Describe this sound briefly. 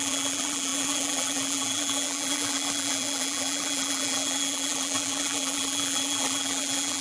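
Brushed motor of an electric planer, converted into a small rotary grinder with a chuck, running unloaded at very high speed with a steady whine. It is powered by a homemade 60 Hz DC-to-AC inverter.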